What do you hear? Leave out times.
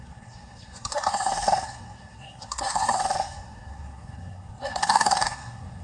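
Florida sandhill crane calling.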